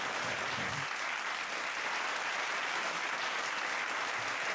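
Audience applauding: many people clapping together in a steady, sustained round of applause.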